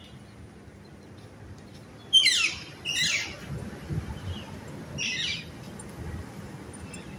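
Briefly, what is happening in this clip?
Parakeet screeching.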